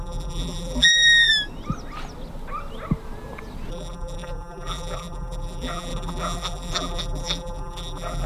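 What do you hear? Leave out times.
Roe deer lure call blown by hand, imitating a roe doe to draw in a roebuck.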